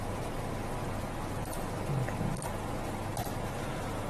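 Three faint computer mouse clicks, spread over the second half, against quiet room hiss.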